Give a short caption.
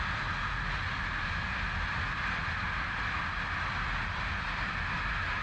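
A train passing close by, a loud steady rumble and rolling noise of wheels on rails.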